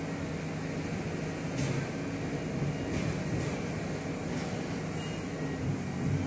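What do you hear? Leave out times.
A large engine running steadily at constant speed.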